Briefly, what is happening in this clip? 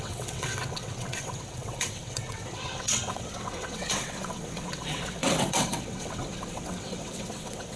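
Menudo stew simmering in a stainless steel stockpot.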